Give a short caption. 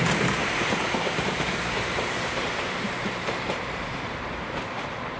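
Passenger train moving through a station.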